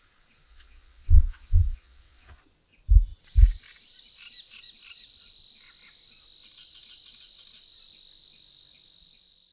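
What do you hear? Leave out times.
Footsteps of high-heeled tango shoes on a wooden dock.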